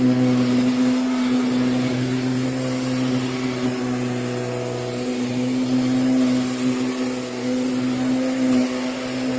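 Kirby Sentria upright vacuum cleaner running, its motor holding a steady hum at one pitch while vacuuming a rug.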